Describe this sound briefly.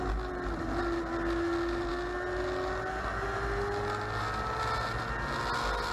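Onboard sound of a dwarf race car's engine running hard at speed around an oval.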